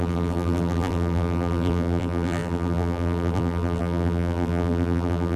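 Cabin noise inside a Bombardier CRJ900 airliner climbing after takeoff: a steady low drone from its tail-mounted General Electric CF34 turbofan engines and the airflow, with a thin steady whine above it.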